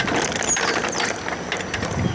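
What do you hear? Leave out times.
Wheelchair rolling over a cracked concrete sidewalk: irregular clicks and knocks as the wheels and the mounted camera rattle over the slab joints and cracks.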